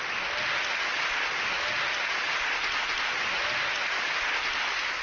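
Audience applauding steadily: a dense wash of many hands clapping.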